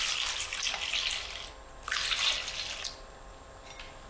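Milk being poured from a jug into a bowl of beaten eggs. It comes in two pours: the first runs until about one and a half seconds in, and after a short pause a second pour lasts about a second.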